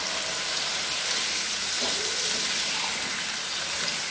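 Green eggplant chunks frying in spicy chili balado sauce in a wok over high heat: a steady sizzle.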